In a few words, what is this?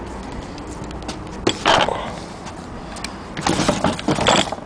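sewing machine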